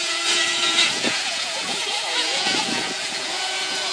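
Several radio-controlled model speedboats' motors whining at different held pitches, the tones sliding up and down as the boats speed up and slow down.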